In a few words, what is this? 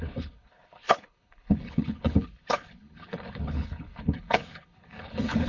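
footsteps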